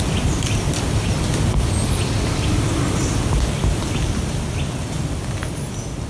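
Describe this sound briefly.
Outdoor ambience picked up by a phone microphone: a steady low rumble of wind and handling noise, with small birds chirping here and there and a few sharp clicks.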